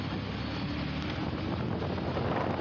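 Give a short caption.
Wind buffeting the microphone from a moving vehicle, a loud steady rumble with road and engine noise underneath.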